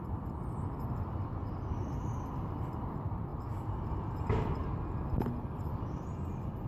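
Steady outdoor background noise with faint high chirps, broken by two sharp clicks about four and a half seconds in and again just under a second later, the second one louder.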